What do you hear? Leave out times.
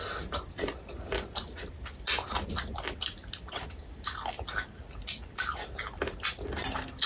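Close-miked mouth sounds of eating rice and dal by hand: chewing with many quick wet lip smacks and clicks, and fingers squishing rice into the dal.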